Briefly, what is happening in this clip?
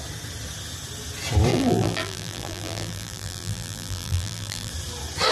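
A hand-held metal string hopper press being handled and squeezed while dough is pressed onto plastic mats: scattered sharp clicks and knocks of metal and plastic.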